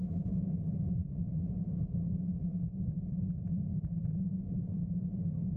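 A vehicle engine running steadily, heard as a low, even drone.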